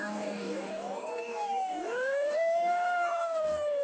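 A loud human voice wailing in long held tones that glide slowly up and then down in pitch, like an imitated siren, with a lower steady tone under it during the first second.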